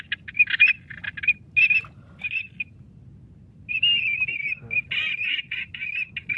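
Ducks calling in quick, chattering runs of high notes that stop for about a second midway, then start again.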